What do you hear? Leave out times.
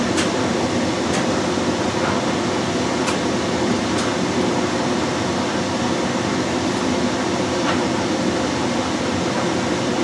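LG Direct Drive 6 Motion front-loading washing machine (FH4U2VCN) in its main wash, the drum turning and tumbling wet, soapy laundry with a steady sloshing and churning. A few faint clicks come through now and then.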